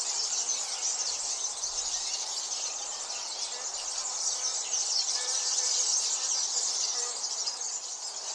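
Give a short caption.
Forest ambience: a steady high-pitched insect chorus, with scattered small bird chirps and calls throughout.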